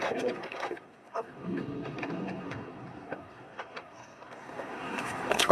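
A few sharp clicks and light knocks of handling, with a faint voice in the background, then a man begins speaking at the very end.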